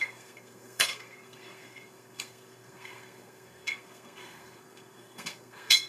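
Loaded barbell and its iron plates being handled: irregular sharp metallic clinks and clanks, about eight in all, the loudest about five and a half seconds in.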